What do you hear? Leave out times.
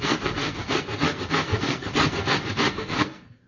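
Zucchini grated on a stainless steel box grater.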